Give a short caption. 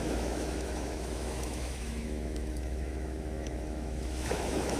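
Shimano Sedona spinning reel being cranked steadily to retrieve the line, its gears giving a steady whirring hum, over surf washing on the shore.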